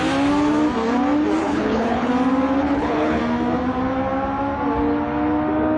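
Two Legend race cars' Yamaha four-cylinder motorcycle engines accelerating hard side by side, running up through the gears. The pitch climbs steadily and drops back at each gear change.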